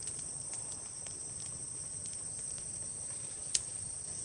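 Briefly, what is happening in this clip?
Steady high-pitched insect chorus, with scattered sharp crackles and pops from a burning wood campfire.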